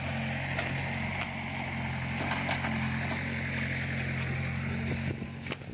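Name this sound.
electrofishing unit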